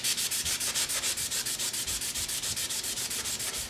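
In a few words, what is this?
rag rubbing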